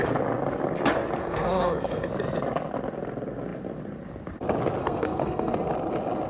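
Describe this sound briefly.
Skateboard wheels rolling over brick and stone paving: a rough, steady roll that swells and fades, with a few sharp clacks of the board on the ground.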